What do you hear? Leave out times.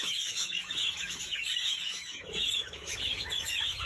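A flock of budgerigars chattering and chirping without a break.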